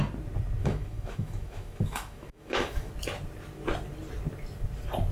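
A knife cutting a dried sausage on a wooden cutting board: irregular sharp knocks and clicks, about eight of them, over a low steady hum.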